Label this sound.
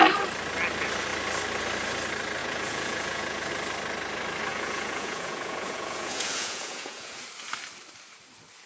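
vehicle engine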